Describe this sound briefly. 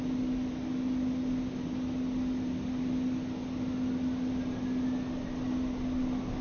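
Interior of a Siemens S200 light-rail car in motion: a steady hum over wheel-and-track rumble, with a few faint rising whines from its IGBT-VVVF traction drive.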